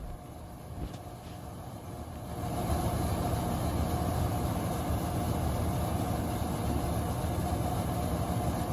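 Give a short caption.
Combine harvester's diesel engine running steadily at working speed while its unloading auger discharges paddy grain into a tractor trolley, a constant rumble with a steady hum.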